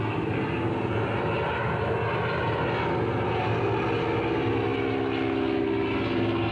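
Piston aircraft engine running steadily with its propeller, a continuous deep drone; a higher steady tone joins in about halfway through.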